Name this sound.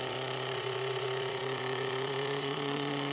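fire pump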